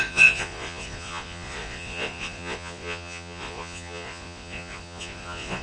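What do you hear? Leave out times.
Metal spoons clinking and scraping against plates and bowls during a meal.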